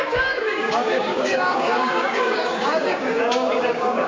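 Several people talking over one another in a crowded room, a loud jumble of voices with no single speaker standing out. A brief low thump comes about a third of a second in, and a few sharp clicks follow later.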